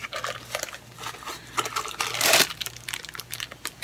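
Plastic packaging crinkling and rustling as an item is pulled out of its wrapping, in uneven bursts, loudest about two and a half seconds in and again near the end.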